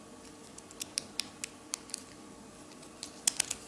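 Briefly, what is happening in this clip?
A few faint plastic clicks of Lego Technic parts being handled and fitted together.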